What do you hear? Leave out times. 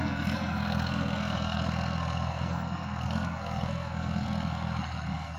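Sonalika DI-50 RX tractor's diesel engine running steadily while it pulls a rotary tiller through dry soil. The sound slowly fades as the tractor moves away.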